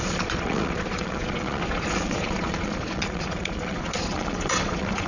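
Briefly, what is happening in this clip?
Thick milk-and-radish sabzi simmering faintly in a kadhai as a steel ladle stirs it, with a few light clinks of the ladle against the pan.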